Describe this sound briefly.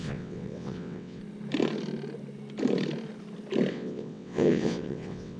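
Minn Kota electric trolling motor running with a steady low hum, broken by about six rough surges of churning as its propeller works through shallow water.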